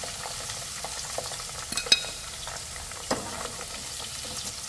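Okra deep-frying in hot oil, the oil sizzling steadily with many small pops. A wire spider strainer clicks sharply against the pan about two seconds in and again about a second later.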